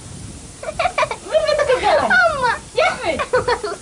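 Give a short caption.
High-pitched voices of girls or young women chattering and giggling, in words the recogniser could not make out.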